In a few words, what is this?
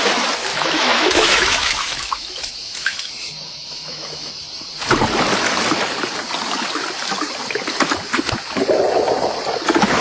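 water splash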